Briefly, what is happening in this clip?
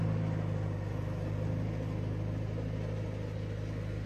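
1992 John Deere 318 garden tractor's Onan twin-cylinder engine running steadily while driving its front-mounted snowblower.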